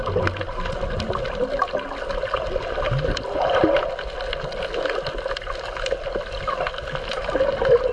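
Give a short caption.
Water heard underwater through a camera: muffled sloshing and gurgling bubbles with scattered small clicks.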